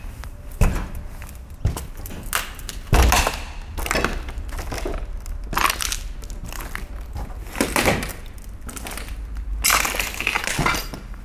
In first, water drops falling from a rooftop. After, walking in the abandoned factory, on broken glass and garbage everywhere. This abandoned place is completely trashed.
Montataire, France, 20 July 2018, 11:30